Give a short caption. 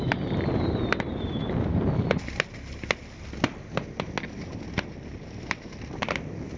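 Fireworks display: a run of bangs and crackles from shells bursting at a distance, over a steady low rumble.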